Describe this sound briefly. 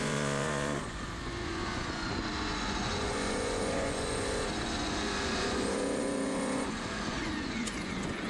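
Porsche 917/10's flat-12 racing engine heard from the cockpit at full throttle, its note climbing and dropping back again and again as it is shifted up through the gears.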